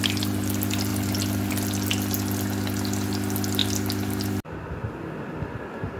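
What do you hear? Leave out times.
Hot oil sizzling and crackling with many fine pops as chicken rolls deep-fry in a pot, over a steady low hum.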